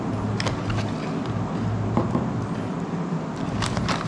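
Light clicks and taps of small parts being handled and set down on a wooden table, over a steady low background hum; plastic wrapping starts to crinkle near the end.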